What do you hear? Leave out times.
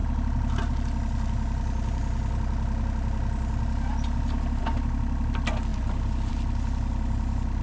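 An engine idles steadily.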